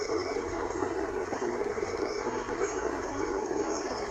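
Alexander ALX400 double-decker bus idling at a stop: a steady engine hum that holds an even level throughout.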